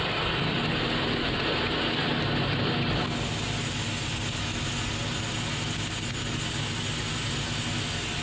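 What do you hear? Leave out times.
Homemade stone-dressing machine running: a small Honda petrol engine belt-drives a shaft of 125 mm angle-grinder discs grinding into a block of red stone under water spray.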